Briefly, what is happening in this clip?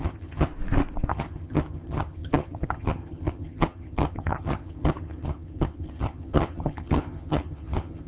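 A person bites and chews a green bird-shaped sweet.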